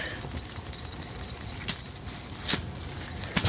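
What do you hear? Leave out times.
Cat panting in quick, shallow breaths, with a couple of brief high-pitched squeaks and a few sharp clicks.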